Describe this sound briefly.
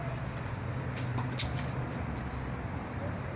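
Tennis ball struck by rackets and bouncing on a hard court during a serve and rally.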